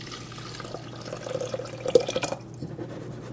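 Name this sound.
liquid pouring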